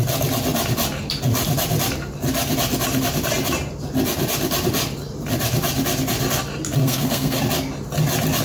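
Zucchini grated on a handheld grater into a glass bowl: quick rasping strokes in runs, broken by short pauses about every one and a half seconds.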